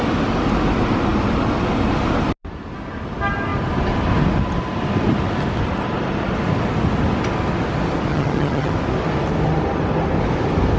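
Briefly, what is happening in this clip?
Street traffic with Kumamoto City streetcars running past on their tracks among cars: a steady mix of road and tram noise with a faint high whine at times.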